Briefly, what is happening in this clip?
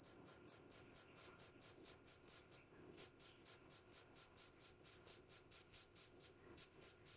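Male fire cricket (dế lửa, a reddish-brown field cricket) calling at close range.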